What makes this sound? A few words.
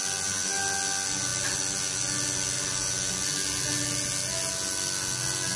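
tattoo machine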